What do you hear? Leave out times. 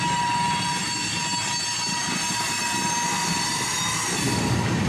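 Loaded coal hopper cars of a freight train rolling past at close range: a steady rumble and clatter of wheels on rail.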